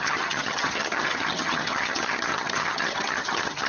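Audience applauding: many people clapping together in a small room, a dense, steady patter of claps.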